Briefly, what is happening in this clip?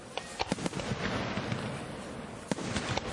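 Aerial firework shells bursting: a string of sharp bangs over a continuous din of echoing reports.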